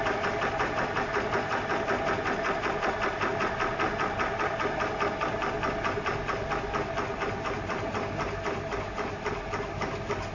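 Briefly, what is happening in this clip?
Model Huxtable hot air (Stirling) engine running, its mechanism ticking in a quick, even rhythm that slowly fades. The burner's gas has just been turned off, so the engine is running down on its remaining heat.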